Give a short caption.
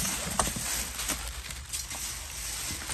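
Tissue paper rustling and crinkling as a leather tote is lifted out of its wrapping.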